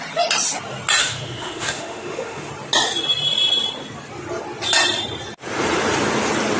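A metal spatula clinking sharply against a steel bowl and an iron kadai a few times. Near the end comes a steady sizzle of about a second and a half as rice-flour dough fries in hot oil.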